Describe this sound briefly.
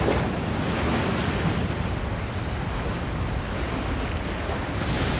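Outdoor wind, buffeting the microphone with a steady low rumble.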